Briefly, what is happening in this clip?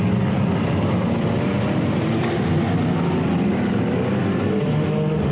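Engines of many compact demolition derby cars running and revving at once, pitches rising and falling as drivers accelerate, with the odd knock of cars colliding.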